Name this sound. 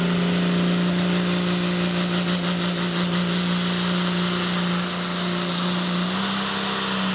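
tractor engine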